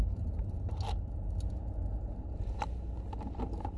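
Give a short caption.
Low, steady rumble of road and engine noise inside a car's cabin while driving.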